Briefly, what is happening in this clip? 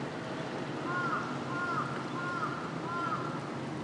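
Steady outdoor background noise, a constant even hiss.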